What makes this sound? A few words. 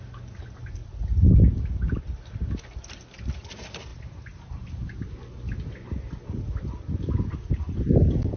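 splashing water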